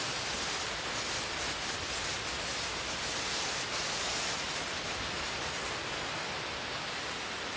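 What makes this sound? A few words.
texture sprayer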